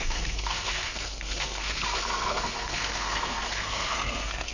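Water poured in a stream from a container into an earth pit, splashing and trickling onto the charcoal and salt packed around a copper earthing grid, wetting the backfill of a lightning-arrestor earth pit. The pour breaks off briefly near the end.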